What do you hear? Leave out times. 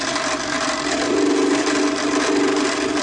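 A 2M112 bench drilling machine runs at about 1400 rpm, used as a milling machine, with an end mill cutting an oiled keyway into a shaft.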